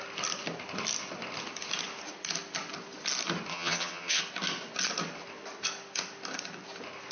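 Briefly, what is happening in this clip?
Small metal parts clinking and tapping.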